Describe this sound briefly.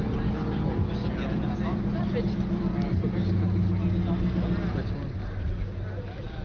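Car engines running.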